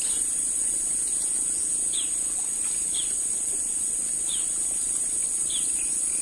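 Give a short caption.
Steady high-pitched drone of insects in swamp forest.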